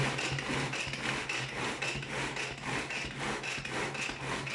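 Manual pull-cord food chopper (Tupperware Extra Chef) worked with quick repeated pulls, its spinning blades grinding frozen raspberries into sorbet: a rasping churn with each stroke over a steady low hum.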